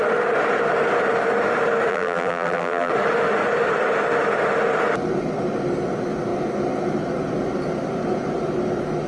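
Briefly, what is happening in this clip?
Glass electric kettle heating water toward the boil: a steady hiss of forming bubbles.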